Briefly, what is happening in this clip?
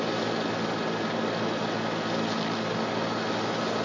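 Steady drone of a news helicopter's engine and rotor, heard from inside the cabin through the open broadcast microphone, with a constant low hum of several steady tones.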